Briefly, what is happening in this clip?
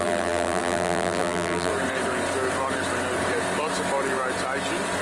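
Motorboat engine running steadily at low speed, a constant even drone.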